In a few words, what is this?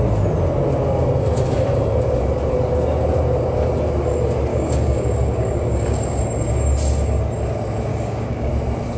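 bus engine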